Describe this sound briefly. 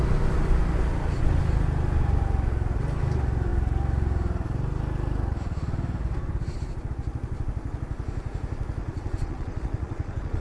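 Honda Pop 110i's small single-cylinder four-stroke engine running as the motorcycle rides slowly.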